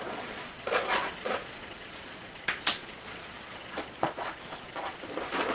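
Papers and a plastic folder being handled: scattered soft rustles and small knocks, with two sharp clicks in quick succession about two seconds in.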